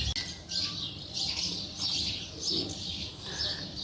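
Small nesting birds chirping, a faint, busy run of short high twittering calls, several a second.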